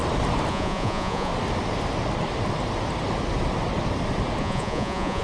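Steady rushing noise of turbulent tailwater churning below a dam.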